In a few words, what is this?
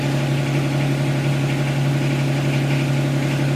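tractor engine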